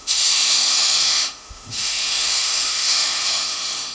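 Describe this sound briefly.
Turning tool cutting into a thin wooden spindle spinning on a wood lathe, taking away waste.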